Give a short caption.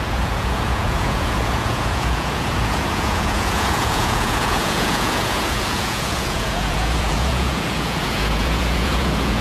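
Steady rushing noise of surf washing in at the waterline beside a grounded bulk carrier's hull, with a low rumble underneath.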